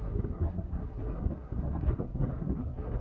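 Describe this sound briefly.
Wind buffeting the microphone: a steady low rumble that swells and eases, with a few short knocks and rustles scattered through it.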